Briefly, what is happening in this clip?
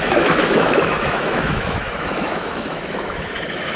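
Wind buffeting the microphone over surf washing on the beach. It swells and eases in gusts.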